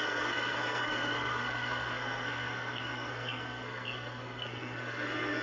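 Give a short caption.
Recorded vehicle noise played back for puppy sound conditioning.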